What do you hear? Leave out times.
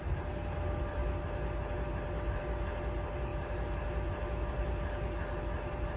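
CSX CM44AC diesel-electric locomotive, a Wabtec rebuild of a GE AC44CW, standing with its diesel engine running: a steady low rumble.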